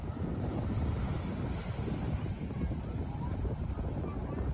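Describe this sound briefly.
Ocean surf breaking and washing up the shore, a steady loud rush of water, with wind buffeting the microphone.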